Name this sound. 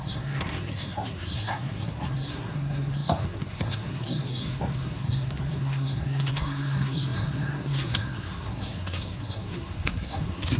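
chirping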